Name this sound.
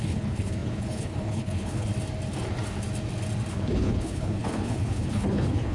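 footsteps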